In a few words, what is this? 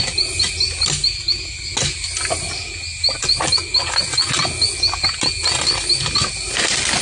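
hoe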